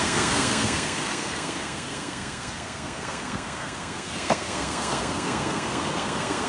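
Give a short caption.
Ocean surf breaking on a sandy beach.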